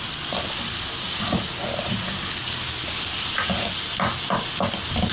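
Wooden spoon stirring and scraping boiled potato chunks in hot oil in a metal pan, over a steady frying sizzle. A few sharper knocks of the spoon against the pan come in the second half.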